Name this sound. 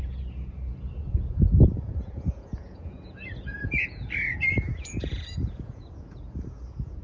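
bird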